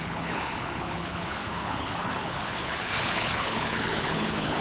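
Road traffic noise: vehicles passing with a steady rush of engines and tyres, swelling a little about three seconds in.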